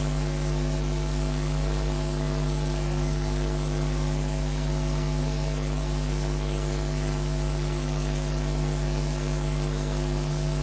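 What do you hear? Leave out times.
Steady electrical mains hum with a layer of hiss, unchanging throughout: the background of the recording or sound system while no one speaks.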